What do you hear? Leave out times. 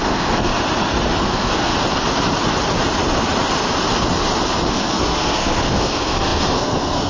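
Ocean surf breaking and washing up the beach in a steady rush, with wind buffeting the microphone in a low rumble.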